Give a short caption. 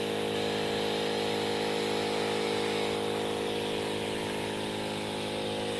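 A small engine running steadily at an even speed: a constant hum with a hiss over it.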